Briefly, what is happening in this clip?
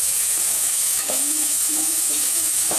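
Chopped onions and tomatoes sizzling in oil in a steel pan, stirred with a steel spatula that scrapes and clinks against the pan again and again.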